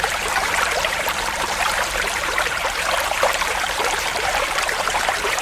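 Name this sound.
water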